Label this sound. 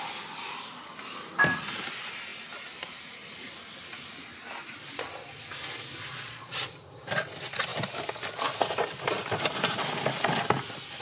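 vacuum cleaner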